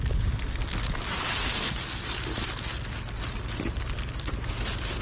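Thin plastic garbage bag rustling and crinkling as it is handled and opened, loudest about a second in.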